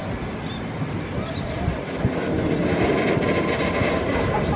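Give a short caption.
Steam locomotive and tank wagon rolling slowly over yard track.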